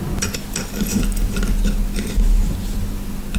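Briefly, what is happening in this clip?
Scattered light clicks and taps from handling a soldering iron and a small circuit board held in a helping-hands clamp on a workbench, over a faint steady low hum.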